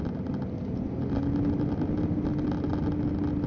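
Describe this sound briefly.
Inside a 2001 MCI D4000 coach under way: the Detroit Diesel Series 60 diesel and Allison transmission running with a steady whine over a low engine rumble, with scattered rattles and knocks from the body.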